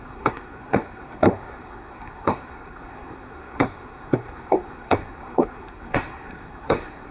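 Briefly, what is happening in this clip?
Hatchet chopping into a log section.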